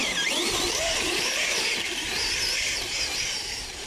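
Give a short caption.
Small electric motors whining, rising and falling in pitch over a rushing noise.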